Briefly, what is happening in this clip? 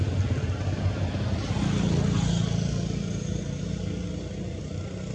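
A motor engine running steadily.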